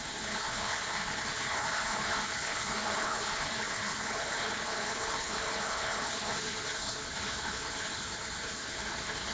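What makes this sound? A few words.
drone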